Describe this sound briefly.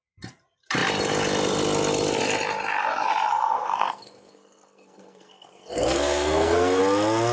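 Kawasaki TG two-stroke brushcutter engine being pull-started: three pulls of the recoil starter.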